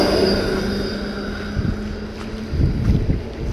Soundscapes > Urban
Tampere tram recording
recording, Tampere, tram